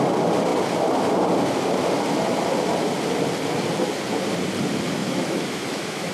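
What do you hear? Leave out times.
Distant thunder rumbling.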